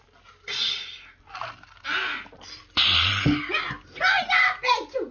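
Human voice sounds: a few short breathy, hissing bursts, the loudest about two and a half seconds in, then pitched voice-like sounds with gliding pitch over the last two seconds.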